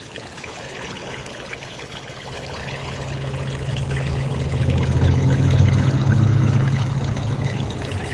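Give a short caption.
Water splashing and trickling down the tiers of a three-tiered garden fountain.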